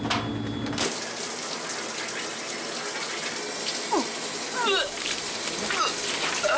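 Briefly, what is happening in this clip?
Tap water running into a sink.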